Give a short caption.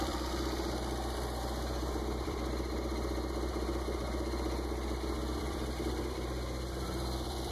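A 1970 Glastron V164's inboard engine idling steadily. This is its first run after winter storage.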